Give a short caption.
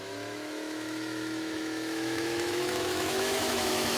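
Gas-engine pulling truck at full throttle, hauling the weight sled down the track.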